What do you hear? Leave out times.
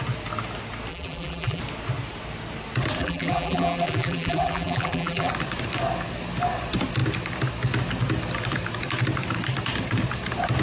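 Typing on a Vissles V84 wireless mechanical keyboard.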